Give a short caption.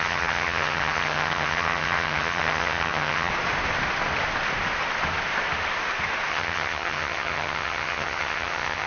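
Large audience in a concert hall applauding.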